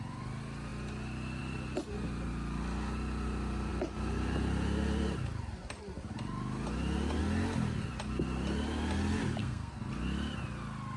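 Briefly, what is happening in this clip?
TVS Apache RTR 200's single-cylinder engine running as the motorcycle is ridden slowly over a muddy, rutted track.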